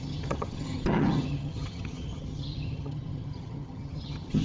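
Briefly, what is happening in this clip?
Crafting handling noise at a table.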